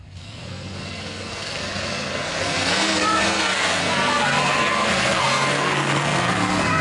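Mud-drag trucks, a Chevy and a Ford Bronco, launching and running flat out through a mud pit. The engine noise builds from about half a second in, is loudest in the second half, and drops off sharply near the end as the run finishes.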